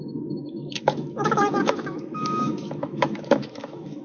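Small clicks and taps of parts being handled on a workbench, several between about one and three and a half seconds in, over a steady low background rumble, with a short beep about two and a half seconds in.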